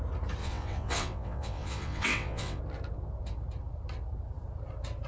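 Sharp clicks and knocks of fittings being handled on an antenna pole, the loudest about two seconds in and a cluster of small ones near the end, over a steady low hum.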